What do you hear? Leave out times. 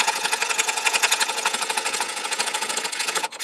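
Hand file rasping across a steel blade in fast continuous strokes, filing a bevel toward the tip.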